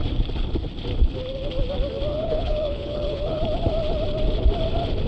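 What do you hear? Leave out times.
Mountain bike ridden over a rough trail.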